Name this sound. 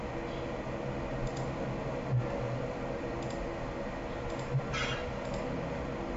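computer mouse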